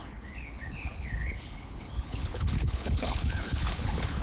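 A bird chirps a few short, curving calls over a low outdoor rumble. About two seconds in, wind starts buffeting the microphone with gusty rumbles and hiss, mixed with the rolling noise of a bicycle being ridden.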